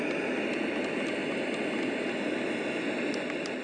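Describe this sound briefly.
Homedics SoundSpa clock radio playing its built-in nature sounds through its small speaker.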